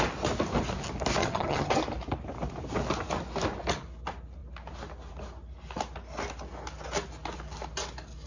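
Gift-wrapping paper rustling and crinkling as it is handled and folded around a cardboard box, with small taps and clicks. The handling is busiest at the start, quieter in the middle and picks up again near the end.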